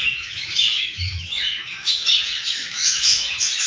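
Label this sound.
budgie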